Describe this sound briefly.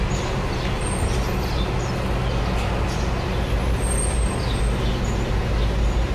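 A steady low mechanical hum over a background hiss, with a few faint, brief high chirps.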